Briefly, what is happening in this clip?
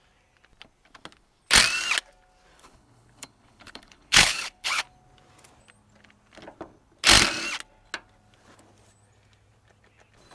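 Ridgid 18V cordless impact driver run in four short bursts, its motor pitch rising in each, as it spins out the pulley's four 6 mm Allen bolts on a VW Rabbit diesel engine.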